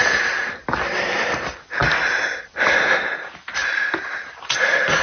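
A hiker breathing hard close to the microphone, each breath in or out about a second long, with a few sharp clicks in between.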